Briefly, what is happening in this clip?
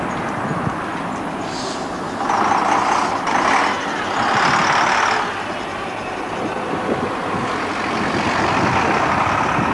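Diesel buses running in town traffic.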